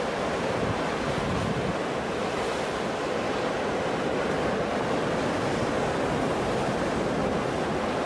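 Ocean surf: a steady, dense rush of large waves breaking, with wind rumbling on the microphone.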